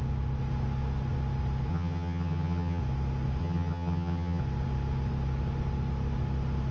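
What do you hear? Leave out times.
Steady, unchanging low mechanical drone, like a motor or engine running at constant speed, with a constant mid-pitched tone over the low hum.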